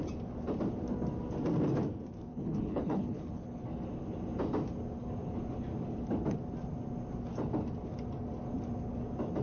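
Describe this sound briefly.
JR Kyushu 783 series electric train running at speed, heard from inside: a steady rumble with a constant low hum and a thin high whine.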